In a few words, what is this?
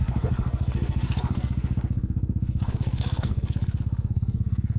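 engine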